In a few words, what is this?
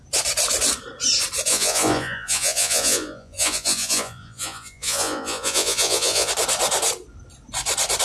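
nail file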